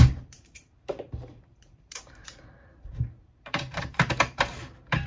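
Small screwdriver clicking and scraping against a modem's plastic housing and circuit board as the case is pried apart: one loud sharp click at the start, a few scattered taps, then a quick run of clicks near the end.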